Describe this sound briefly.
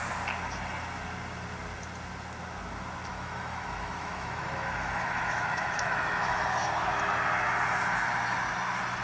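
Street traffic recorded by a BlackBerry Torch's camera, heard in playback through the phone's small speaker: a hiss of cars passing.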